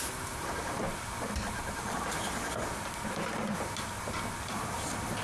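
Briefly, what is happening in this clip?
Plastic hoses being handled and pushed into the water ionizer's fittings: scattered light clicks and taps with some rustling.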